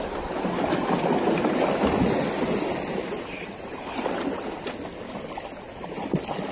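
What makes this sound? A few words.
waves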